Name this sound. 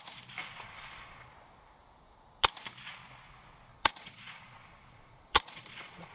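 rifle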